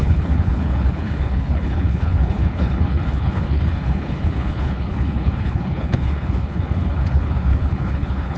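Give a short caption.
Road noise inside a moving car: a steady low rumble of tyres and engine heard through the cabin.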